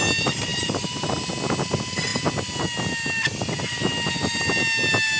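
Handheld rotary tool running at high speed with its bit cutting into a hard plastic dash panel: a steady high whine over a gritty crackle from the cutting. The whine dips briefly in pitch about halfway through, then recovers.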